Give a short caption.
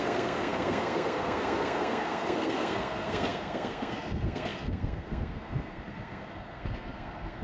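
Keisei Type 3600 electric train running through a station at speed without stopping.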